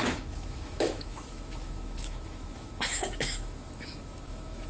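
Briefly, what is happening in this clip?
A few short, sharp crackles and taps of a plastic snack packet being handled close to the microphone, with gaps between them.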